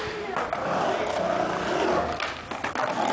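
Skateboard wheels rolling on a concrete mini ramp, broken by several sharp clacks of the board striking the ramp, the loudest about two and a half seconds in as the skater bails and the board clatters away loose.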